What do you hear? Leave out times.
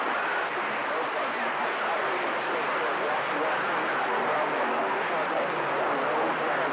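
CB radio receiver on channel 28 picking up skip: constant static with faint, overlapping, unintelligible voices of distant stations piled on top of each other.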